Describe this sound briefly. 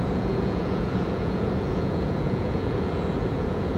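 Steady low rumbling outdoor background noise with a faint high steady whine running through it.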